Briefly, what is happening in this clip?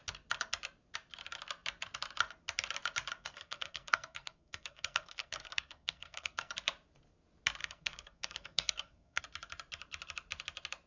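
Typing on an ErgoDox EZ split keyboard fitted with light, linear Gateron White switches: fast runs of keystrokes broken by a few short pauses.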